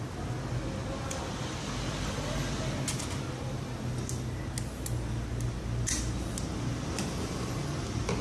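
Scattered light clicks and scrapes of a small flat tool prying a 40-pin DIP microcontroller chip out of its socket on a programmer board, the loudest click about six seconds in, over a steady low hum.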